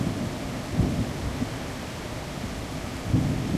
thunder noise 002
single thunder burst with light rain
field-recording, weather, rain, nature, thunder, outdoor